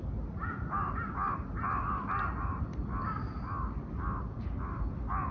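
Crow cawing over and over in a quick run of short, hoarse caws that start about half a second in, over a steady low background rumble.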